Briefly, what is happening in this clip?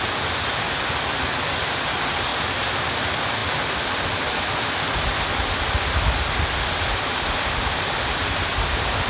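Steady splashing rush of a narrow waterfall pouring down a rock face into a pool.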